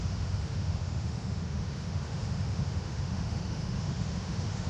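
Wind blowing across the camera microphone: a steady, uneven low rumble under an even hiss, with no distinct events.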